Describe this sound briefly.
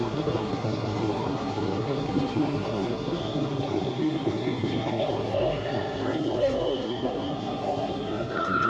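Siemens/Matra VAL 208 rubber-tyred metro train running through a tunnel: a loud steady rolling noise with a whine of several held tones.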